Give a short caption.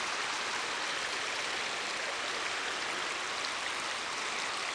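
A muddy creek running high and fast, a steady rushing of water.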